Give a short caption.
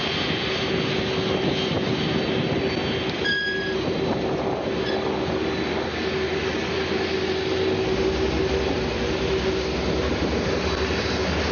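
Boeing 747's four jet engines running at taxi power, a steady loud whine over a broad roar.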